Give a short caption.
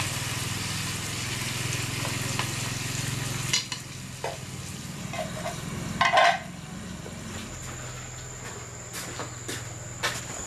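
Chicken sizzling in a frying pan over a wood fire. Later, water runs from an outdoor tap into a metal basin and splashes as leafy greens are swished and washed by hand.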